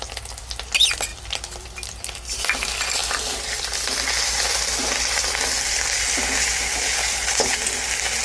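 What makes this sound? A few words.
frying food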